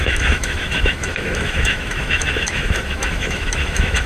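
Horse-drawn carriage rolling over cobblestones: a steady low rumble from the wheels, with scattered hoof clops from the carriage horse.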